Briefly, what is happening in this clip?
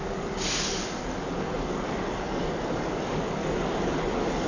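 R62A subway train pulling out of the station: the running noise of wheels on rail builds as the cars pass.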